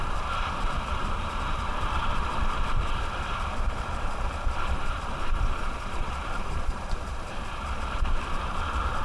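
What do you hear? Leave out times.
Wind buffeting the microphone of a helmet-mounted camera, a rumble that swells and fades, over the steady hiss of a Scott Aspect 770 mountain bike's tyres rolling on asphalt.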